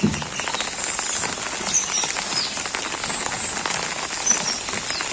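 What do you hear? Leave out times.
Steady rain falling on water and leaves, a dense patter of drops with now and then a single heavier drop landing with a dull thud.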